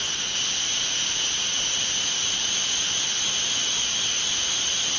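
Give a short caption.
Electric food processor blending a thick tahini and zucchini dressing. After a few clicks.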